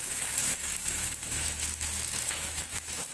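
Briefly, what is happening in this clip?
Msemen (square Moroccan layered flatbread) frying in a lightly oiled pan: a steady sizzle with scattered small crackles.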